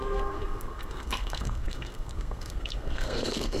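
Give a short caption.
Close-miked crunching and chewing as crayfish are peeled and eaten, with many sharp clicks of cracking shell.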